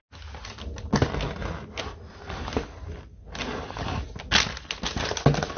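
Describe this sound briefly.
Handling noise from a boxed toy set being picked up and turned over by hand: irregular scuffs, rustles and plastic crinkles, with a few sharper knocks as the box is set down or bumped.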